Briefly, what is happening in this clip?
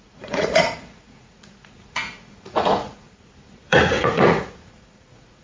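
Glass jar and its metal screw lid being handled on a tabletop: several short clatters and knocks.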